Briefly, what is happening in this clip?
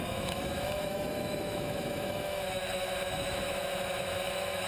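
Tricopter's three electric motors and propellers whining steadily in flight, heard from the camera mounted on the frame.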